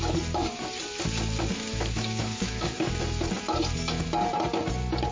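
Sliced shallots and garlic sizzling in hot oil in a wok, stir-fried with a metal spatula that scrapes and clicks against the pan.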